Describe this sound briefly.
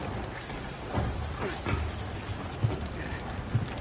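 Steady heavy rain, with low thuds and knocks scattered through it.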